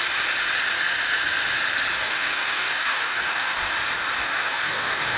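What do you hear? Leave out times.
Instant Pot Lux pressure cooker's pressure release valve venting a jet of steam: a steady hiss that eases slightly as the pressure comes down.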